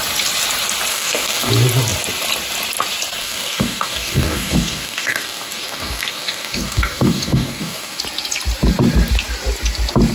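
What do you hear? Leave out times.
Egg-battered flounder fillets frying in olive oil and butter: a steady sizzle, with drips of batter and many short clicks and knocks as the fillets are handled in the pan.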